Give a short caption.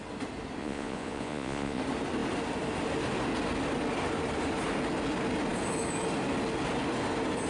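Empty CSX autorack freight cars rolling past at close range.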